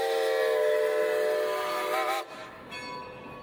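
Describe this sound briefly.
A train sounds its horn.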